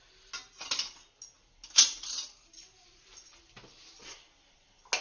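Small steel spoon clinking against stainless-steel spice tins and a steel mixing bowl while spices are measured out: a few sharp separate clinks, the loudest about one and a half seconds in.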